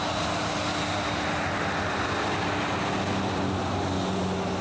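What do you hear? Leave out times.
Boeing 737-800's CFM56 turbofan engines running at low taxi power: a steady jet rumble with a thin high whine over it.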